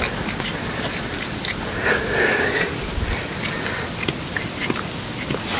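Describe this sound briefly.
Cat chewing on a string: faint, irregular clicks of its teeth gnawing.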